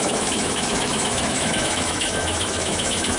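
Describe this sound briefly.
Toy live-steam traction engine running along, its small steam cylinder exhausting in a rapid, even chuff with a continuous hiss of steam. The sound swells and fades several times as the engine moves nearer and further.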